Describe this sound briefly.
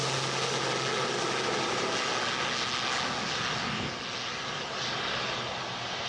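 Single-engine Pilatus PC-12 turboprop running steadily as it taxis on the runway after landing.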